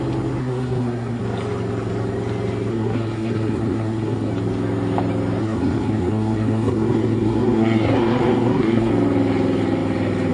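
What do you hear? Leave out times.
Meos ski boat's 350 Chev small-block V8 running at speed as it passes.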